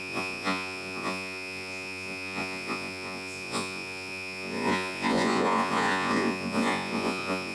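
Screwdriver working screws on a metal electrical box and its outlet cover, giving small scattered metallic clicks and ticks. About four and a half seconds in there is a louder burst of metal clattering and rattling as the box and cover are handled.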